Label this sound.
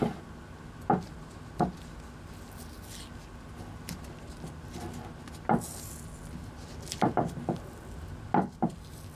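tape peeling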